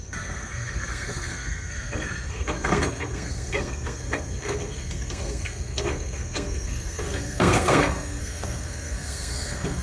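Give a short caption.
Coleman 413G liquid-fuel camp stove being lit.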